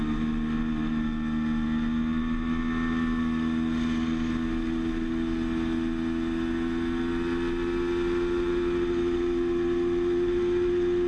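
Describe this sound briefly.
Sport motorcycle engine running at high, fairly steady revs under throttle, its pitch drifting slowly.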